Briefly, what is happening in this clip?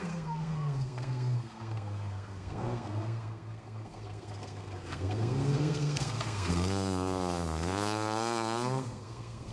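Fiat 126p's small two-cylinder engine revved hard and backed off again and again as the car is thrown round a loose gravel course.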